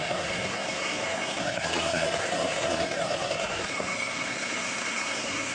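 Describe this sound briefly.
Electric hand mixer switched on and running steadily, its beaters churning chocolate cake batter in a metal bowl, with a steady high whine over the motor noise.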